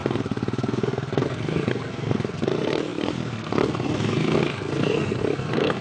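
Dirt bike engines running and being revved, the engine pitch rising and falling repeatedly.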